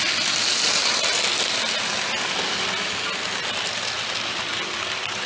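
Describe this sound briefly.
Model railway trains running on the layout.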